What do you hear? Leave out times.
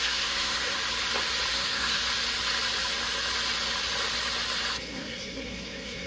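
Mojarras frying in hot oil.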